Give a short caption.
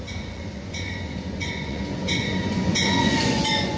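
Amtrak's southbound Crescent passenger train approaching and beginning to pass, its rumble growing steadily louder.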